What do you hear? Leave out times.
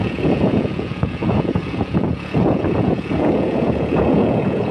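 Motorbike engine running steadily while riding, with wind buffeting the microphone in irregular gusts.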